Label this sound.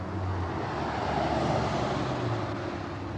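vehicle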